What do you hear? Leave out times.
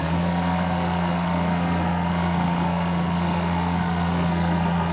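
Crane truck's engine running steadily.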